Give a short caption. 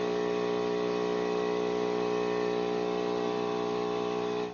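Steady electric motor hum made of several fixed tones.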